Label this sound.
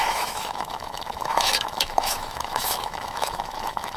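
water pouring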